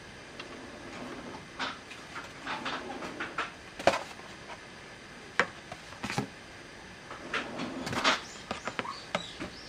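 A sheet of thick cardboard being handled and moved about by hand: irregular rustles and scrapes with several sharp taps, and a dull knock near the end.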